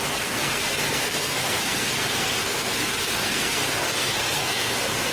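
Fish-processing line running: a steady rushing noise of machinery and conveyor belts, level throughout.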